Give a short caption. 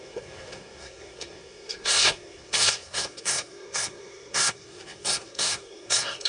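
Hand tools worked over a welded steel frame.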